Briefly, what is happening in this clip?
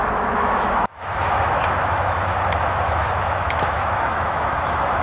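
Steady outdoor background hiss.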